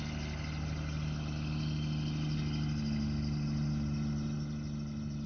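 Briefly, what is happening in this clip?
1991 Blue Bird TC2000 school bus's six-cylinder diesel engine idling.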